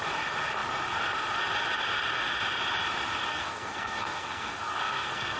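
Air rushing past an action camera on a paraglider in flight, a steady windy hiss that swells for a couple of seconds in the middle, with a couple of faint knocks about four seconds in.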